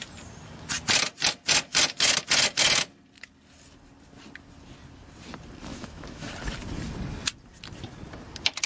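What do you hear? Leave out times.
Half-inch impact wrench hammering in several rattling bursts, one long one early and shorter ones later, on a seized rear lower control arm bolt of a 1997 Honda Civic that will not come free.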